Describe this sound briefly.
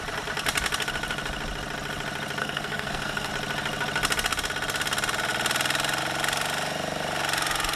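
A two-wheel power tiller's single-cylinder diesel engine chugging under load as it hauls a laden trailer through mud. Its pitch drops slowly now and then as the engine labours.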